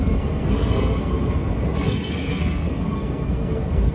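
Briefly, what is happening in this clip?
DB ICE high-speed train moving slowly through the station on curved track, a steady rumble with high-pitched wheel squeal coming and going.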